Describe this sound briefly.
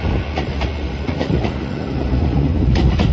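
Diesel train moving through a station with a steady low rumble, its wheels clicking over rail joints and squealing now and then.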